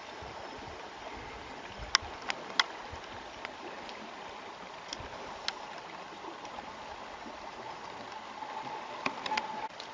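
A taiga river rushing steadily, with a few short sharp clicks scattered through.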